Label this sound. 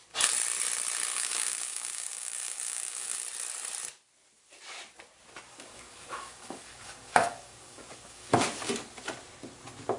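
arc welder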